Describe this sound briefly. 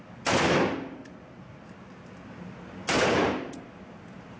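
Crusader Broadsword .308 semi-automatic rifle fired at an indoor range: about twenty shots at an uneven pace, some in quick pairs and short strings, each crack trailing a brief echo off the range walls.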